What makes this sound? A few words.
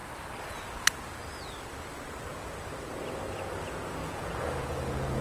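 car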